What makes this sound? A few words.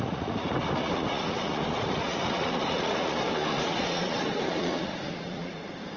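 train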